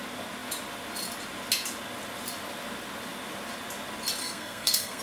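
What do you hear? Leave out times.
Dry spaghetti going into a steel pot of boiling water, with a handful of short, sharp clinks against the pot.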